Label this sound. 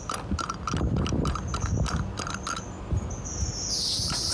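crimping tool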